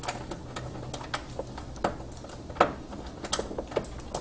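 Scattered light clicks and taps from hand work on a lawn tractor's engine bay, coming at irregular intervals, over a faint steady low hum.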